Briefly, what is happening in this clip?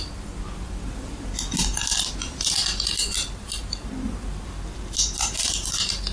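Fingertips strumming the ball-tipped plastic bristles of a hairbrush.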